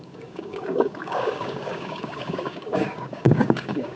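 Water splashing and sloshing beside a boat as a hooked tope shark thrashes at the surface and is hauled alongside. About three and a half seconds in there is a sharp knock, the loudest sound, followed by a few quicker ones.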